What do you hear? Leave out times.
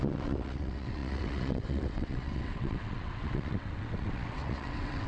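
Honda Twister 250's single-cylinder engine running under way, its note rising and falling a few times, with wind rushing over the microphone.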